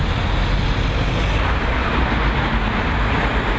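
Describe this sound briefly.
Steady rushing noise with a low drone underneath: aircraft engine and airflow noise heard inside the cabin.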